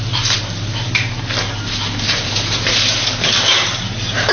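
Scattered light knocks and clinks of empty aluminium drink cans being handled and set down on a wooden floor, over a steady low hum; the loudest knock comes near the end.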